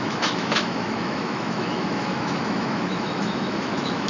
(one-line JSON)
{"title": "Blackland, Austin, TX, USA - 4 AM Drizzle", "date": "2016-03-30 04:00:00", "description": "Recorded with a pair of DPA 4060s and a Marantz PMD 661.", "latitude": "30.28", "longitude": "-97.72", "altitude": "188", "timezone": "America/Chicago"}